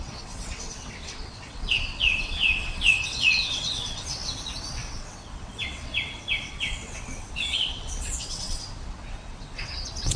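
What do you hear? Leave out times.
Small birds chirping and singing in short, rapid trills, over and over.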